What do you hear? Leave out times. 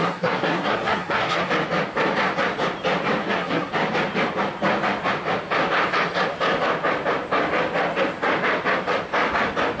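Steam locomotive 218A working along with its carriages, its exhaust chuffing in a fast, even rhythm over a steady hiss of steam.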